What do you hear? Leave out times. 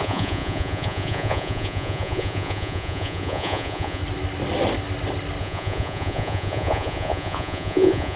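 African bush elephants drinking at a waterhole: faint water trickling and splashing as their trunks draw up and pour water.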